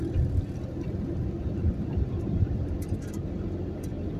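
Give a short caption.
Car driving on an open road, its engine and tyre noise a steady low rumble heard from inside the cabin.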